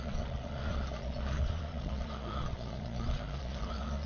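Farm diesel engine running steadily.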